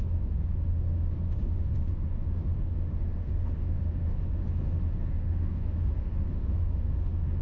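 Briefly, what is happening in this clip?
TGV Duplex high-speed train running at its 300 km/h line speed: a steady low rumble of running noise.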